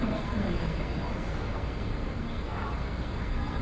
Huanbei Station, Zhongli, Taoyuan City - walking at MRT station
Walking at MRT station, from the station platform, Through the hall, To export direction
Binaural recordings, Sony PCM D100+ Soundman OKM II
Taoyuan City, Taiwan, February 2018